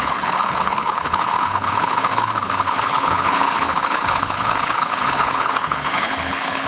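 Food processor running steadily, its blade grinding carob biscuits with honey and tahini; slightly quieter near the end.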